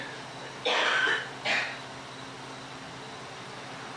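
A person coughing: one sharp cough about half a second in and a smaller one shortly after.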